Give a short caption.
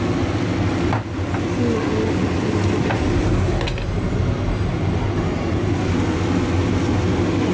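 Leafy greens sizzling as they stir-fry in a wok, with a few brief clicks and scrapes as a spatula tosses them against the pan.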